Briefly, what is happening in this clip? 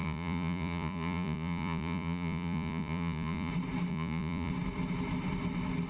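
Drag-radial race car's engine running steadily at low speed, heard from inside the stripped-out cabin, with no revving.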